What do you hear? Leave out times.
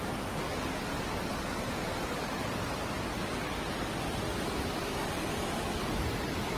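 Steady rushing of whitewater rapids on the Prüm, water tumbling over boulders in a continuous loud hiss.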